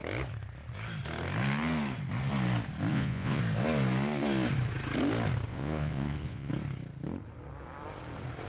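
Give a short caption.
Enduro dirt bike engines revving hard as riders come through one after another, the pitch climbing and dropping with each throttle and gear change.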